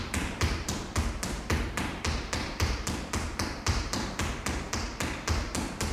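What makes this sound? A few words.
footsteps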